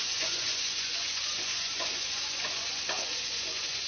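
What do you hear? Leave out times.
Chopped onion, capsicum and sweet corn sizzling in oil in a nonstick frying pan, a steady hiss, with light scrapes and taps of a wooden spatula stirring them.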